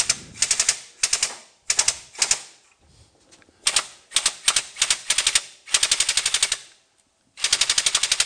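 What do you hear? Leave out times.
Powered hydraulic pump of a shop press, chattering rapidly as the ram forces a seized mower spindle shaft down out of its housing.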